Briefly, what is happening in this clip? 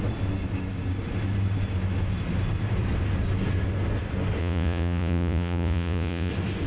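Covered hopper cars of a Norfolk Southern freight train rolling past close by: a steady low rumble of steel wheels on rail.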